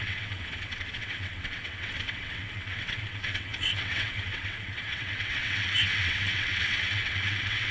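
Royal Enfield Himalayan motorcycle's single-cylinder engine running steadily at riding pace, under a constant hiss of wind and road noise.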